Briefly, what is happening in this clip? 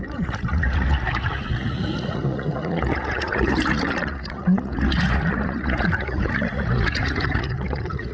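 Scuba regulator exhaust bubbles gurgling underwater, heard through the camera housing and swelling and fading in bursts.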